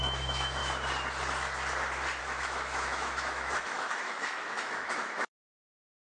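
Audience applauding at the end of an electric guitar performance, with a short high whistle in the first second and a low steady hum underneath that stops about four seconds in. The applause cuts off abruptly about five and a half seconds in.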